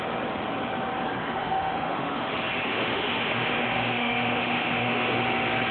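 Steady background hiss with a faint, even hum underneath; no distinct sound stands out.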